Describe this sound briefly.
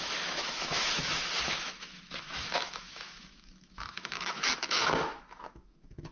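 Thin plastic carrier bag rustling and crinkling as a foam takeaway box is pulled out of it.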